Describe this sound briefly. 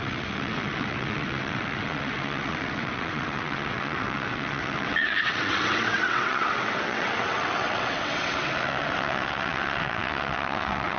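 Road traffic noise.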